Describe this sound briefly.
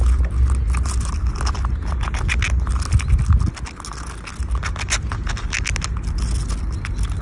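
Eurasian red squirrel gnawing a walnut shell with its teeth.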